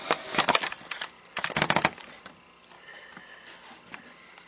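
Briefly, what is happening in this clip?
Rustling, crackling handling noise from multimeter test leads and a small sensor being picked up and moved over a paper chart on a bench.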